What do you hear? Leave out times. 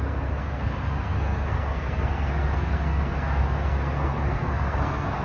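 Strong wind buffeting the phone's microphone.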